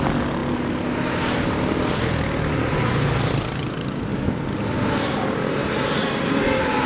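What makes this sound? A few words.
quad engine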